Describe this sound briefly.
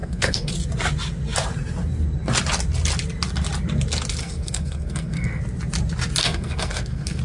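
Small clear plastic packet of V-wheel hardware crinkling as hands open it and tip out the parts: an irregular run of sharp crackles, louder now and then.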